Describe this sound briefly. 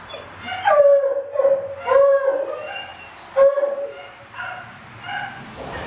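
Dog barking repeatedly in short, high calls.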